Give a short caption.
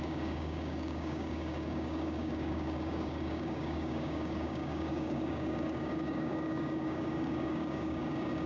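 Boeing 737 turbofan engine at climb power heard from inside the cabin beside the wing: a steady, loud drone with a low hum and a faint high whine, unchanging as the airliner climbs out after takeoff.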